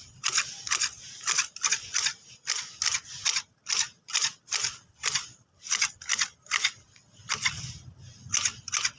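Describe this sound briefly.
Long-handled hedge shears snipping grass.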